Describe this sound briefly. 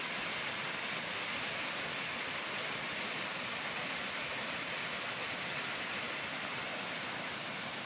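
Steady rushing roar of water pouring over a cascading waterfall.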